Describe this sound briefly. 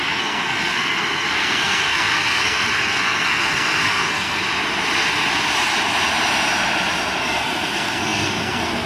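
Airliner's engines running loud and steady at close range.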